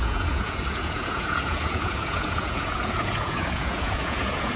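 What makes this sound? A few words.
fountain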